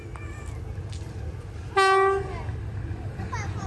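A diesel locomotive's horn sounds one short, loud blast about halfway through, dropping in pitch as it cuts off, over the low rumble of the locomotive approaching the station.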